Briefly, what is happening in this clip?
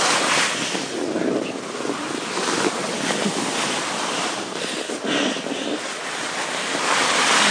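Skis sliding and scraping over packed snow on a downhill run, with wind rushing over the microphone.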